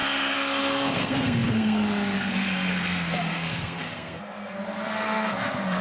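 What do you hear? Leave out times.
Renault Clio rally cars' four-cylinder engines revving hard on a hillclimb, the pitch climbing and dropping repeatedly with gear changes and lifting for bends, over several separate passes.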